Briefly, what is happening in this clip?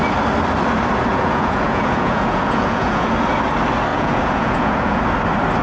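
Steady city street traffic noise, with cars and a van passing.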